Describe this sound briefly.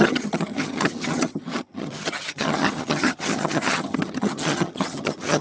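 Close, irregular crackling and scraping handling noise: paper and fabric rustling right at the phone's microphone.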